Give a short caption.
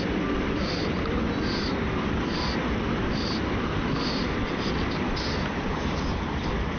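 Steady rush of flowing river water mixed with wind on the microphone.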